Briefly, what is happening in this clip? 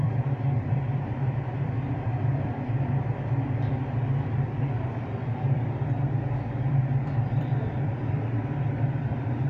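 A steady low machine hum.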